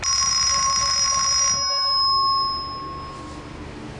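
Electric alarm bell ringing in one burst of about a second and a half, set off by a phone ring signal through a Wheelock KS-16301 ringing relay. The burst stops abruptly and the gong rings on, fading out.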